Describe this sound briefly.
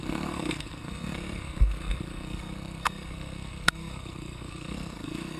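Dirt bike engine revving up and down repeatedly as it is ridden over rough ground, with sharp knocks and rattles from the bike jolting over bumps.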